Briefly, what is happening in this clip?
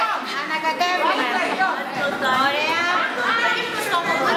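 Several people talking at once, voices overlapping in a busy room.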